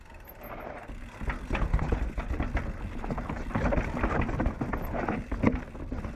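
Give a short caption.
Downhill mountain bike (a Banshee Scream with a Marzocchi Monster fork) rattling over a rough dirt trail: chain slap, frame and suspension clatter and the rear hub's freewheel ratcheting in a dense run of clicks and knocks.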